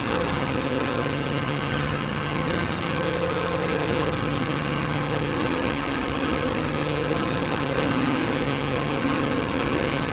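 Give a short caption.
John Deere skid steer loader's engine running steadily, with a steady whine over the engine hum.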